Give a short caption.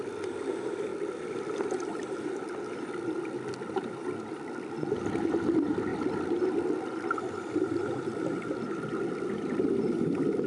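Muffled underwater noise heard through a camera's housing: a steady rumbling wash with gurgling air bubbles, a faint steady hum, and small scattered clicks.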